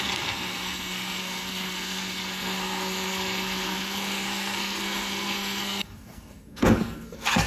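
Ninja countertop blender motor running steadily at speed, blending a thick green smoothie, with a steady low hum under the whirr; it cuts off suddenly about six seconds in. Two sharp knocks follow near the end.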